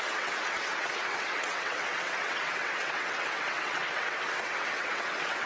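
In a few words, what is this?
applause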